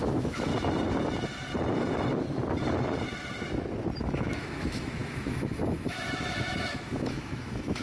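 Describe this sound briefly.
Road traffic and engine noise heard from a moving vehicle, with wind buffeting the microphone.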